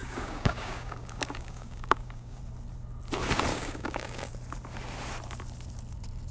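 Hands crushing and crumbling powdery crushed chalk: soft crunches and sifting rustle with a few sharp snaps of breaking lumps. The crumbling grows louder for about a second a little past the middle, over a steady low hum.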